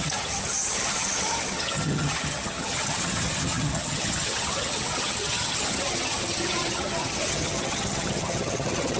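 Pool water splashing and churning from a swimmer's flutter kick at the surface, with a couple of louder low splashes about two and three and a half seconds in.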